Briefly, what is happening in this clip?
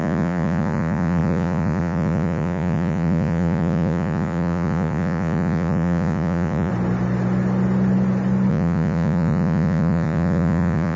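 Engine-driven sand hammer mill running while grinding sand: a steady engine drone over a dense rushing noise from the mill.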